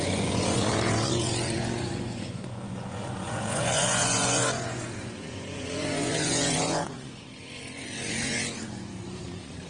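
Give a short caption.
Racing lawn mowers' small engines running hard on a dirt track, their pitch and loudness rising and falling as the mowers go past, with several passes.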